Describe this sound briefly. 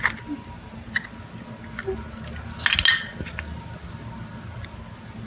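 Small hard plastic toy pieces clicking and tapping as they are handled and fitted together.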